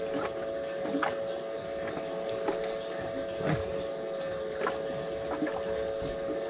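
Water lapping against a small boat's hull, with a few light knocks, over a steady hum.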